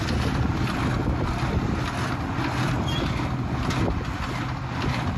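International Harvester 956 XL tractor's six-cylinder diesel running steadily under load as it drives a New Holland small square baler, with a few sharp knocks. Wind buffets the microphone.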